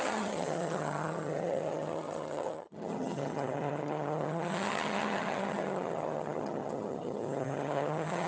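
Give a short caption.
Aston Martin DBS V12 with a Quicksilver exhaust, revving and accelerating over and over.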